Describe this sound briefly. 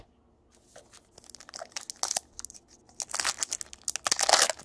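Foil wrapper of a Bowman Chrome baseball card pack being torn open and crinkled. A few light clicks of cards being handled come first.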